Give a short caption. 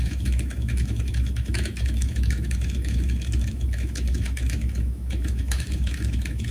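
Fast, continuous typing on a custom mechanical keyboard with lubed Gazzew Boba U4 silent tactile switches (62 g springs) in an acrylic Prime Elise case. It is a dense run of muted key clacks, with no spring ping from the donut-dipped springs. Most of the sound comes from the keycaps and case rather than the switches themselves. A steady low hum runs underneath.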